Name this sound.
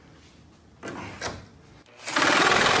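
reciprocating saw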